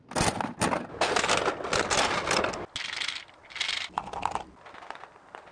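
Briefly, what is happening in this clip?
Gachapon capsule-toy vending machine being worked: a run of metallic clicking and rattling as its coin handle is turned. It comes in several bursts.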